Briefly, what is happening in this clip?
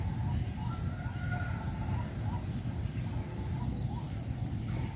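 Rural outdoor ambience: scattered short bird chirps over a steady high thin whine and a low rumble.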